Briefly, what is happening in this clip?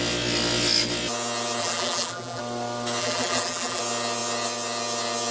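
6-inch bench grinder running with a polishing wheel, its motor humming steadily, while a steel ball peen hammer head is pressed against the spinning wheel and polished.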